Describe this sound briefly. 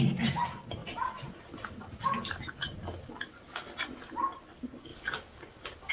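Chewing crispy fried squid.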